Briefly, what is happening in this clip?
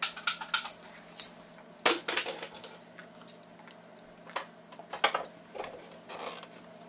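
Two dogs play-wrestling on a couch: irregular sharp clicks and rattles from their scuffling, in several short flurries.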